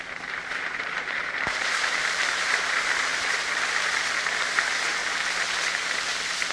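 Large open-air crowd applauding. It swells over the first couple of seconds, then holds steady, heard on an old recording with a steady low hum beneath it.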